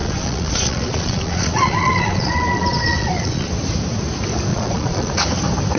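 A rooster crowing once, a drawn-out call about two seconds in that drops in pitch at the end. A sharp click comes near the end.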